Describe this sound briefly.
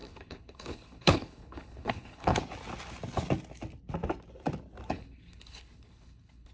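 Packaging being unwrapped by hand: paper or plastic crinkling and tearing, with several sharp knocks and handling bumps among the rustling.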